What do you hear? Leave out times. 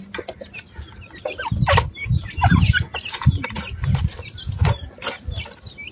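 A group of young francolin (teetar) chicks peeping and clucking softly as they peck and scratch in loose soil, with scattered sharp clicks of beaks and feet in the dirt.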